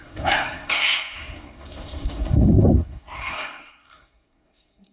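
A cockatoo and a fennec fox squabbling: harsh, rough animal cries in three loud bursts over about four seconds, the middle one with a heavy low thump, then they stop.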